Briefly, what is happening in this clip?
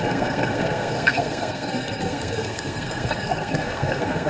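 Muffled, steady rushing noise of water heard by an underwater camera in its housing while the diver swims.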